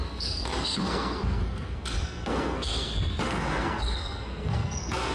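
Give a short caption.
Squash rally.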